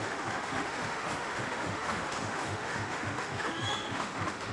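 Audience applauding: dense clapping at an even level.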